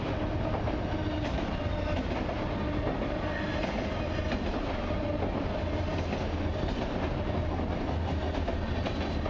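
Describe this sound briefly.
Freight cars of a long CN train, gondolas and autorack cars, rolling past close by: a steady low rumble with the wheels clicking over the rail joints.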